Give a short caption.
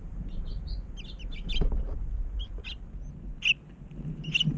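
Small songbirds chirping at a nest.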